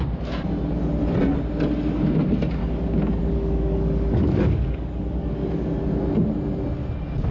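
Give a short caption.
Skid steer loader engine running, with a hydraulic whine that comes and goes while the bucket scrapes and knocks through dirt and rock.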